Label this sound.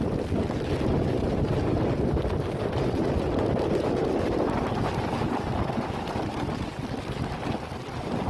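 wind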